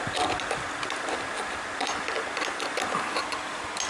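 Small parts of a Smith & Wesson M29 CO2 air revolver clicking and tapping against the frame as the hammer is fitted back in by hand: about a dozen light, irregular clicks.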